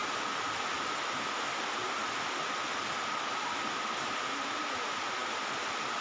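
A steady rushing hiss with a thin, high whine running through it.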